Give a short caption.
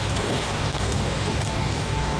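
Light water sounds as a hand reaches into a river, over a steady low hum.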